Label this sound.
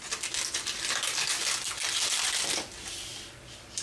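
snack wrapper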